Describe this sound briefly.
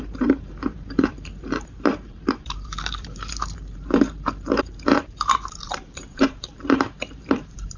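Close-miked chewing of wet white clay paste with crunchy lumps.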